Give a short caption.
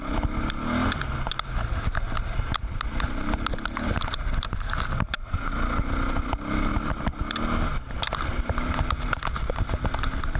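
Dirt bike engine running hard on a rough trail.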